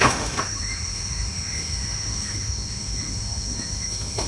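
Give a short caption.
Steady high-pitched drone of an insect chorus, crickets.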